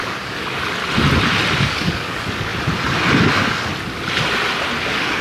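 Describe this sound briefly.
Wind rushing and buffeting against the microphone at the seashore.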